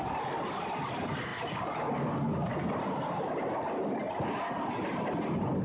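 Loud, steady, dense noise of a television action scene's sound mix: fire burning around a wrecked car.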